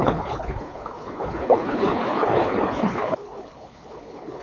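Water splashing and lapping around a kayak being paddled through shallow water, with some wind on the microphone. The louder wash cuts off abruptly a little after three seconds in, leaving fainter water sound.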